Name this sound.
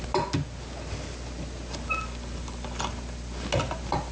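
C-clamp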